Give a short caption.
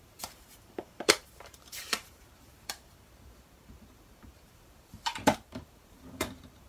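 Scattered sharp clicks and taps from a clear acrylic stamp and a stamp positioning tool being handled while an image is inked and stamped, the hands pressing down on the positioner lid.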